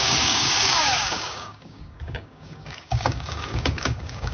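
A small electric motor with an airy rushing hiss runs and then winds down, falling in pitch and fading out about one and a half seconds in. Faint light clicks and taps follow.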